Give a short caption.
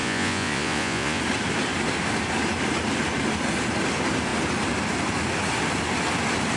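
Freight train wagons rolling past: a steady, loud noise of steel wheels running on the rails.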